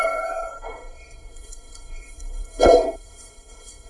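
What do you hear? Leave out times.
Stainless steel bowls clanking: a few sharp knocks.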